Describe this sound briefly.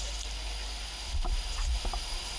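Class 390 Pendolino electric train running past.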